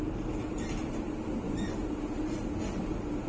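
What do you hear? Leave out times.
Cabin running noise inside a 1963 PaFaWag EN57 electric multiple unit's passenger car: a steady rumble with a constant hum.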